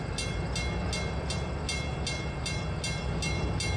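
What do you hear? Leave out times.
A steady high buzz.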